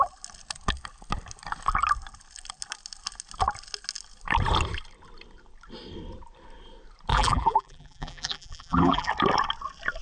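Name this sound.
water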